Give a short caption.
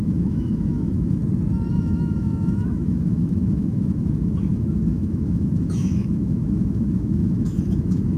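Steady low roar of jet engines and airflow heard inside the cabin of a Ryanair Boeing 737 climbing after takeoff.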